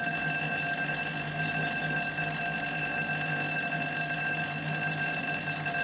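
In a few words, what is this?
crossing bell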